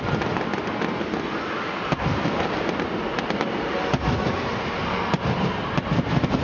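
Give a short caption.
Fireworks going off: a dense run of bangs and crackling cracks, one after another.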